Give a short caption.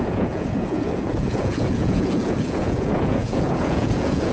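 Strong gusty wind buffeting the microphone, a steady rushing rumble heaviest in the bass.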